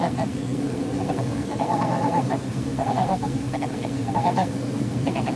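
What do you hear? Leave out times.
Bean goose calling.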